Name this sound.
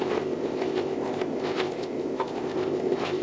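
gas stove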